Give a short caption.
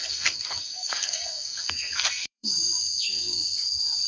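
A steady, high-pitched drone of insects in the forest, one unbroken chorus.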